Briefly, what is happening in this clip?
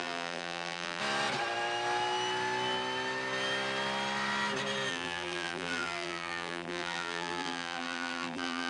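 Porsche 911 GT3 Cup (992) race car's 4.0-litre flat-six, heard from inside the cockpit while lapping. The engine note climbs under acceleration and falls as the car brakes and downshifts for slower corners.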